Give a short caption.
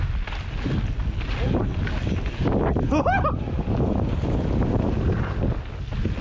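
Wind rushing over the microphone while a mountain bike descends a dirt singletrack, with steady trail rumble.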